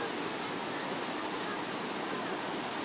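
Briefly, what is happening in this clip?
Water rushing steadily down a cascading waterfall over rock, a continuous even roar of white water, with faint voices of people mixed in.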